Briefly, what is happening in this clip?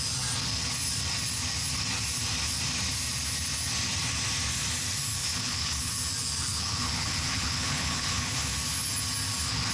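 Angle grinder running steadily with a constant motor whine, its disc grinding a metal frame tube; the grinding noise shifts now and then as the disc's contact with the metal changes.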